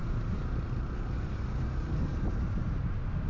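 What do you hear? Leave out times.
Small single-cylinder Honda Cub 125 motorcycle engine running on the move, with steady wind rushing over the microphone.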